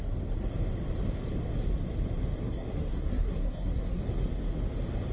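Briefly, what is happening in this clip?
Steady wind rushing over the microphone of a camera mounted on a hang glider climbing on tow.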